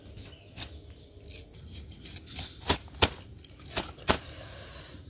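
Roasted sugarcane stalk being broken and peeled: a run of irregular sharp snaps and cracks, the loudest few around the middle, then a brief rasping tear near the end.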